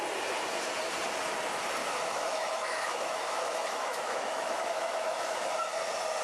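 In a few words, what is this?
freight train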